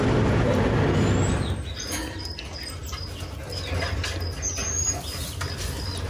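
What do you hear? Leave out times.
High, short animal chirps now and then.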